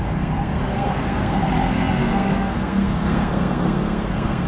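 Street traffic: vehicle engines running steadily with an even road noise, and a faint high whine between about one and two and a half seconds in.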